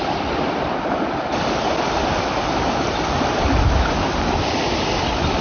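Steady rushing of river water at the bank, with a brief low thump about three and a half seconds in.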